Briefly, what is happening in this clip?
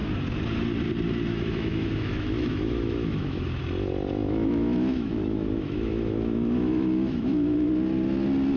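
Engine of an off-road vehicle running under constantly changing throttle.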